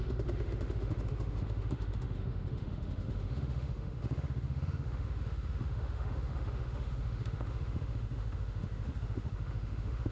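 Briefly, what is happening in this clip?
Honda CB500X's parallel-twin engine running as the bike is ridden over a rough dirt trail. Scattered knocks and rattles come from the bumpy, rocky surface.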